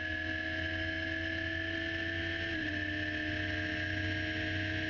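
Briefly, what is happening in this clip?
Radical SR3 1500's four-cylinder engine running flat out near 9,500 rpm, heard from the cockpit.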